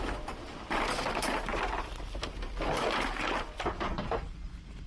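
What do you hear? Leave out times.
Plastic goose decoys and their cloth bags being handled and unloaded from a trailer: irregular rustling and clattering over a steady low hum.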